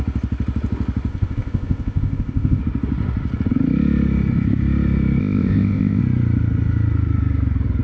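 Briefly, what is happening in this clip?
Single-cylinder engine of a Honda CRF250 Rally dual-sport motorcycle running at low revs, its firing pulses steady.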